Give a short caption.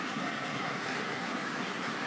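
John Deere X320 lawn tractor's 22 hp Kawasaki V-twin engine running steadily under load as the tractor climbs a steep slope, without bogging down.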